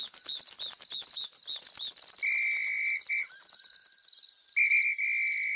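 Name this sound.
cricket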